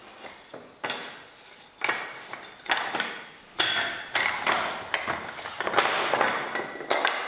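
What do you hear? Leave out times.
Cut wooden sticks clacking against one another and the workbench top as they are gathered and stacked by hand.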